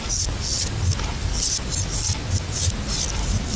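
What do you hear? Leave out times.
Small crumpled aluminium foil pieces being handled and slid about on a flat surface by hand: a quiet, irregular run of short crinkly crackles and ticks.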